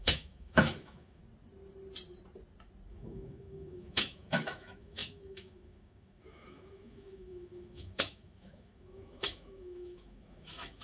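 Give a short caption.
Bonsai pruning shears snipping through white spruce twigs and branches: about ten sharp snips at irregular intervals, a few much louder than the rest.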